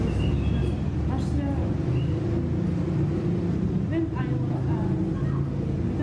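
Indistinct, muffled speech over a steady low rumble of room or background noise.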